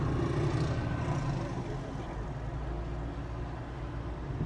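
Steady low rumble of a car driving on the highway, heard from inside the cabin: engine and road noise.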